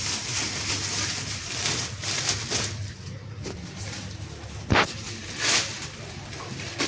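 Steady low hum and faint hiss of an indoor space, with one sharp knock about four and a half seconds in and a softer rustle just after it.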